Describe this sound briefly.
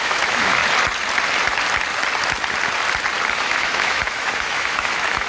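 Audience applauding.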